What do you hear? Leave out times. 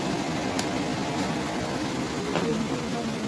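Steady hum inside an airliner cabin, with a few sharp clicks and knocks along the way.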